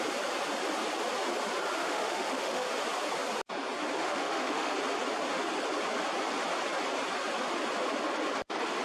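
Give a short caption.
Steady rushing of wind and sea on the deck of a ship under way.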